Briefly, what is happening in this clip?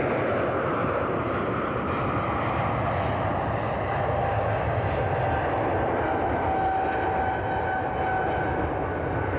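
Boeing 777-200LR's twin GE90 turbofans at takeoff thrust during the takeoff roll: a loud, steady rushing jet noise with two high whining tones riding over it.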